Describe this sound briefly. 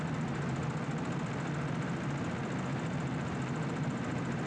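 Several go-kart engines running together during a race, a loud, steady blend of engine noise with no break.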